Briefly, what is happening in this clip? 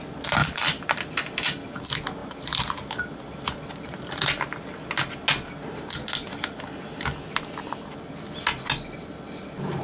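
Close handling noise as adhesive tape strips are peeled off the rim of a stainless-steel bowl nested in a glass bowl, and the bowls are handled and lifted apart. It comes as an irregular run of sharp clicks, taps and crackles.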